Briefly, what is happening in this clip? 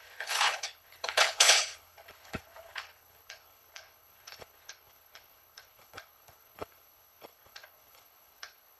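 Hand ratchet clicking in short runs as bolts on a motorcycle's front fork are turned, with metal tool clinks in between.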